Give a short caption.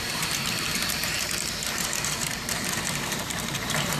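N scale model trams running on the layout track: the small electric motor whines and the wheels click rapidly over rail joints and turnouts.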